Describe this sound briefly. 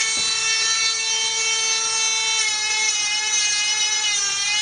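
A handheld rotary nail grinder runs steadily with a high whine while grinding down a Labrador's nails. Its pitch dips briefly and recovers each time it is pressed against a nail.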